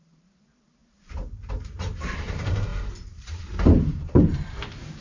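Wooden knocks, thumps and rubbing as a hinged bunk frame of framing lumber is moved against the plywood wall, starting about a second in, with two louder thumps near the four-second mark.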